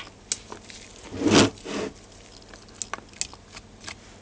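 Steel ball bearings from an antenna rotator's bearing race clicking as they are picked out of old, sticky grease with a metal hook tool and dropped into a plastic tub: a string of sharp separate clicks, with a louder, longer scuffing noise about one and a half seconds in.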